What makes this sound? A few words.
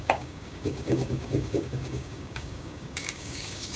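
paper rubbing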